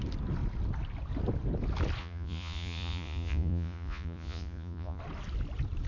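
Wind buffeting the microphone over water slapping against a small outrigger boat's hull and float, with scattered knocks and a short hissing rush of water about two and a half seconds in.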